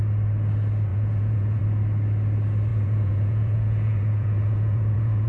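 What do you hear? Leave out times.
Car driving at a steady speed, heard from inside the cabin: a constant low engine and exhaust drone over even road noise.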